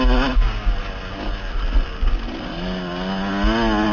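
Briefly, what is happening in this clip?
Off-road dirt bike engine at race pace, its pitch repeatedly rising and dropping back with the throttle, with sharp thumps scattered through as it rides over rough, rocky ground.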